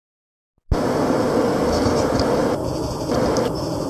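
About a second of dead silence at an edit cut, ending in a sharp click, then steady workshop background noise with the milling machine's spindle not yet turning.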